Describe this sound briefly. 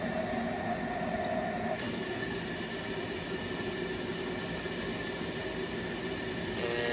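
Steam spotting gun of a stain-removal spotting machine blowing steam onto a silk scarf: a steady rushing noise over a constant machine hum.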